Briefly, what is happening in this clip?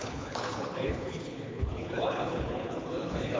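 Indistinct voices of several men talking in a large sports hall, with a couple of short knocks.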